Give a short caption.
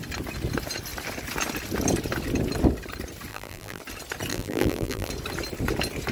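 Hoofbeats of a pair of Shetland ponies pulling a cart, over a steady low rumble.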